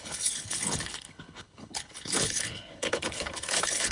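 A bunch of keys jingling at a pickup truck's ignition switch, in several short jangles a second or so apart.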